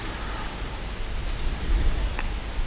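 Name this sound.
computer mouse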